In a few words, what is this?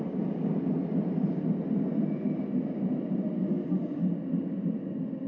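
subway train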